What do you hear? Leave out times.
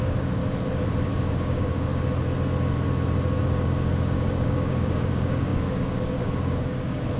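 2009 New Flyer D40LFR transit bus with a Cummins ISL diesel engine and Allison B400R six-speed transmission, running at a steady speed: a low diesel drone and road noise, with a steady gear whine from its MAN axles.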